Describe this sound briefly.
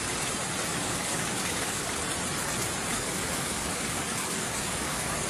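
Heavy rain pouring down in a steady, even hiss, with water sheeting off a roof edge.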